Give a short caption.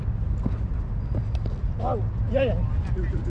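Steady low rumble of wind on a body-worn camera's microphone on an open field.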